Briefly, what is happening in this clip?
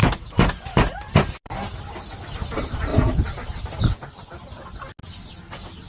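Stone pestle pounding in a stone mortar, a quick run of knocks.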